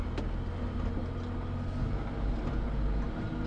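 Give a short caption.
Daihatsu Hijet mini-truck's 660cc carbureted three-cylinder engine running steadily as it crawls over rough off-road ground, heard from inside the cab.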